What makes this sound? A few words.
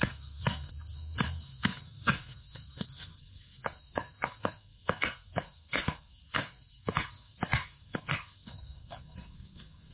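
knocking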